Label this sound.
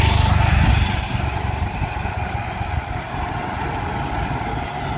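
road traffic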